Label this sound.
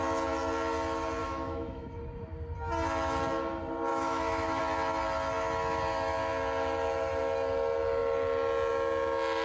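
train horn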